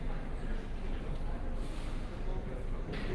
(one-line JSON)
{"title": "lisbon, airport - soundwalk", "date": "2010-07-04 13:20:00", "description": "soundwalk through different parts and levels of lisbon airport. walks starts at the entrance 1st floor and ends in parking area.\nbinaural, use headphones.", "latitude": "38.77", "longitude": "-9.13", "altitude": "104", "timezone": "Europe/Lisbon"}